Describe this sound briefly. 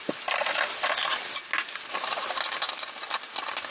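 Small machine screws and a screwdriver clicking, scraping and rattling against the metal chassis and circuit-board plate of an avionics receiver being screwed back together: a run of irregular light metallic clicks with brief lulls.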